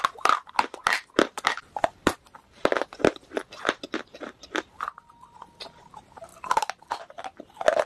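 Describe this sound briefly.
Close-up crunching bites and chewing of dry grey clay shale bars: a dense run of sharp, brittle crunches, one bite after another.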